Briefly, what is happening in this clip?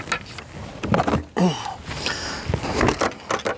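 Irregular knocks, clicks and rattles of fishing gear being handled in a boat: the angler grabbing his landing net while keeping a hooked bass on the rod.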